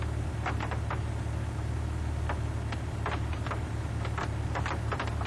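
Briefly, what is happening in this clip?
Steady low hum inside a parked radar patrol car, with irregular light clicks and ticks.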